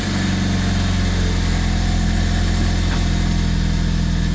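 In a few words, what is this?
car engine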